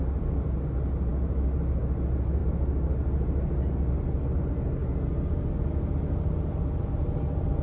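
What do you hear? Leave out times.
Scania N230UD double-decker bus running, heard from inside the upper deck: a steady low diesel drone from its five-cylinder engine, with road and body rumble.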